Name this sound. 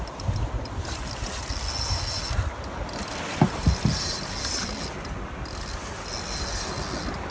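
fishing reel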